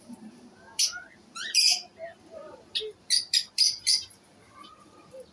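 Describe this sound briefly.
Lovebirds chattering.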